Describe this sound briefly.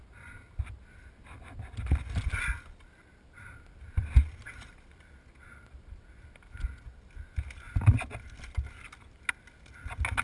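Irregular knocks, clicks and scrapes from a crashed ATV tangled in brush, as branches and plastic bodywork clatter against each other.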